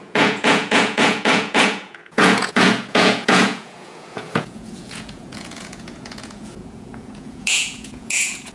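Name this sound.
hammer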